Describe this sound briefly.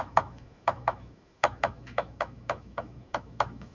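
A pen stylus tapping and clicking on a tablet screen during handwriting.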